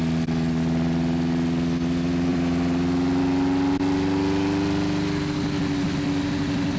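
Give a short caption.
Air-cooled inline-four engine of a Honda CB Seven Fifty running through a loud aftermarket exhaust while riding.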